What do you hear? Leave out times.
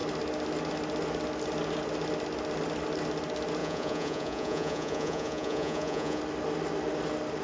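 Home movie projector running, a steady mechanical clatter with a constant hum.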